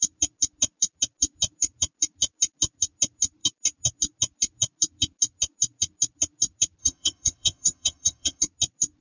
Ticking Stopwatch
A ticking analog stopwatch. No frills. Can be looped.
Analog-Stopwatch, Beat, Frenetic, Pulse, Stopwatch, Ticking, Timer